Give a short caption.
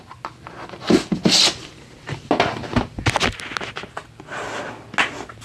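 Card-collection binders being handled: one set back on a shelf and another slid out from between the others and laid down, with irregular knocks, scrapes and rustling.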